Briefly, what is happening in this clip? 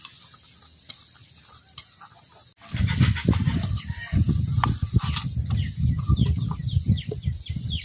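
Birds chirp in short falling calls throughout.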